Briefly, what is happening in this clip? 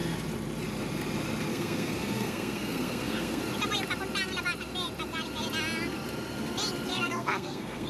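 Road vehicle's engine running while under way, heard from on board.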